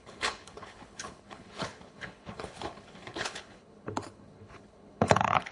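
Irregular light clicks and taps of small stationery items being handled and sorted over a pencil case, with a louder burst of handling noise lasting about half a second near the end.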